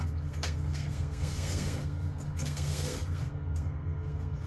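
Scissors cutting the packing tape on a cardboard box: a few sharp clicks and a short rasping cut, over a steady low rumble.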